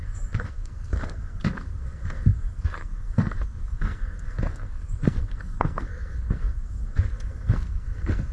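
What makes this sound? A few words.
footsteps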